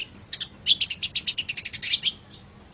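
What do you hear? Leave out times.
Long-tailed shrike (cendet) singing.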